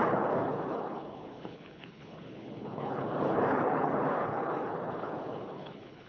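Two rolls of thunder in a film's storm soundtrack: the first is already sounding and fades away, and the second swells up about three and a half seconds in and dies down. Two faint knocks follow near the end.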